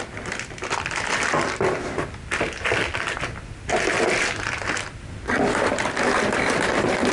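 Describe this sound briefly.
Plastic packaging bags crinkling and cardboard box inserts rustling and scraping as they are handled.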